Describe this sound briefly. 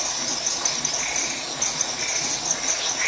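Night chorus of frogs and insects: a steady high insect trill throughout.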